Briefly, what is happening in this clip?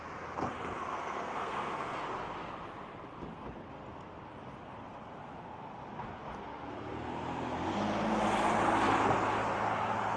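Cars passing on the road alongside, each swelling and fading over steady traffic noise.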